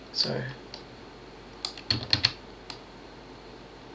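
A few short clicks at a computer as keys and mouse buttons are pressed, spread out with a quick cluster of three or four about two seconds in.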